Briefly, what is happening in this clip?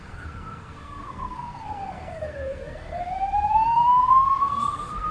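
A faint siren wailing.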